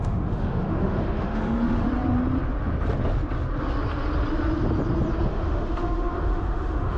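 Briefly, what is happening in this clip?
A motor vehicle's engine running with a continuous low rumble, its pitch rising and falling as it speeds up and slows down.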